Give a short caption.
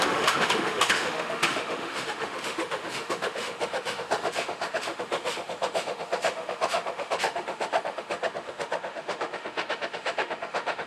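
Andrew Barclay 0-4-0 saddle tank steam locomotive working hard as it hauls a coal train past at close range, its exhaust loud over the clatter of the wagons and brake van on the rail joints.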